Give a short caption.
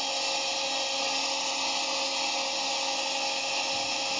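Electric heat gun running steadily: a constant rush of blown air with a steady motor hum, played over adhesive shelf paper to soften its glue.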